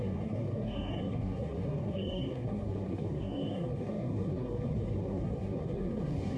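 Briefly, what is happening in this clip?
Steady hum inside a stationary Queensland Rail EMU electric train car.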